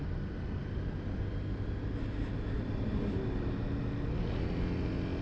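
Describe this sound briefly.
Honda sport motorcycle's engine accelerating hard.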